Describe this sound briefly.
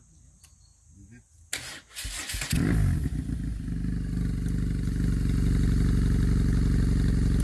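Motorcycle engine started.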